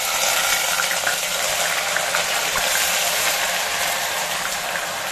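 Ground onion paste sizzling in hot mustard oil, starting suddenly as the wet paste hits the oil. The loud, steady hiss eases slightly toward the end.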